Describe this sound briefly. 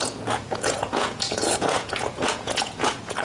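A person chewing raw green chillies close to the microphone.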